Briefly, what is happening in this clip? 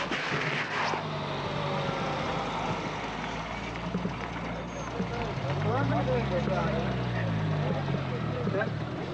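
Car engines running amid indistinct chatter of people.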